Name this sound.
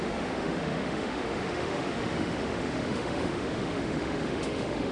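surf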